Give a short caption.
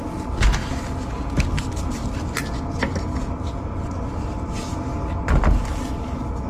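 Cast metal housings and parts of a Garrett T04E turbocharger being handled and set down on a cardboard-covered workbench during disassembly: scattered knocks and clinks, with a few louder thumps and a longer scrape, over a steady hum with held tones.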